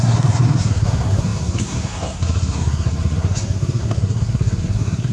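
An engine running steadily nearby, a low pulsing hum like a motorbike idling, with a few faint high clicks over it.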